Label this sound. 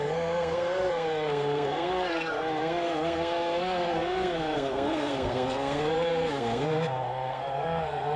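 small engine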